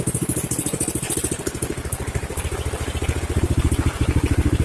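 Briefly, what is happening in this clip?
Small motorcycle engine running at idle with a rapid, steady putter.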